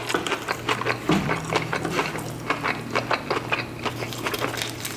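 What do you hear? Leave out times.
Close-miked chewing and biting of crispy Jollibee fried chicken: dense irregular crunches and wet mouth sounds.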